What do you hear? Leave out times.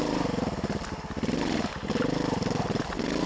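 Dirt bike engine revving up and down with the throttle while riding over rough ground, with scattered knocks.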